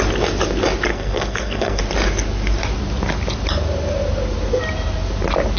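Chewing a mouthful of sushi roll, with many small wet mouth clicks for the first three seconds or so, then sips and a swallow from a glass of water.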